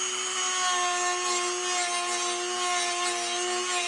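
A small power tool running at a steady speed with a constant-pitched whine, grinding away the edge of a hole cut in a carbon fiber fender.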